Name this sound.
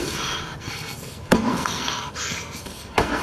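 axe chopping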